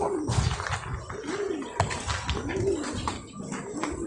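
A dove cooing: three short arched coos a little over a second apart, quiet against the outdoor background.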